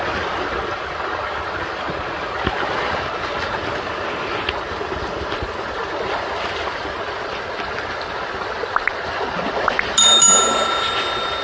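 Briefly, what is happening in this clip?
Steady rush of running spring water.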